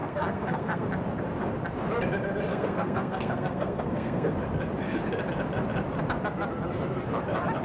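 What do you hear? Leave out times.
Loud laughter from many overlapping voices, layered into a dense, unbroken din with wavering vocal pitches and rapid 'ha' bursts.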